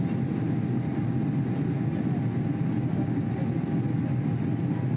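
Steady cabin noise of a jet airliner in flight, heard from a window seat: an even low rumble of engines and airflow with a thin steady whine above it.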